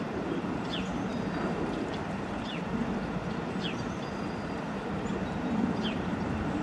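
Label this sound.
bird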